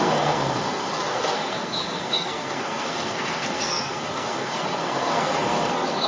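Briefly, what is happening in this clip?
A small bird calling in several quick runs of short, high, evenly spaced notes. Behind it is a steady hiss of rain that swells and fades a few times.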